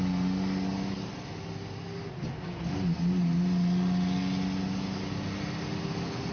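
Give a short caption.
A semi truck's diesel engine pulls steadily under load, heard from inside the cab.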